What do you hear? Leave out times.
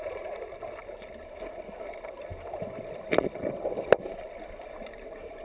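River water heard underwater.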